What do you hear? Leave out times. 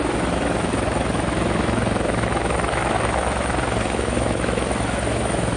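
Multirotor camera drone's propellers buzzing steadily in flight, a continuous whir with a thin high whine over a low hum.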